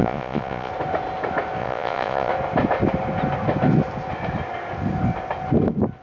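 Limited express electric train running past, its wheels clacking over the rail joints with a low rumble, while a level crossing alarm sounds. The sound drops out briefly near the end and comes back loud.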